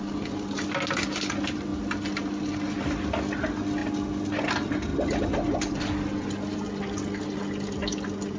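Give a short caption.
Aquarium canister filter pump running with a steady hum while water gurgles through the reconnected Hydra Stream unit and its tubing as the unit is purged of air.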